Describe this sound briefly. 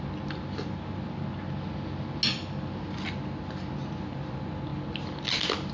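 Eating sounds.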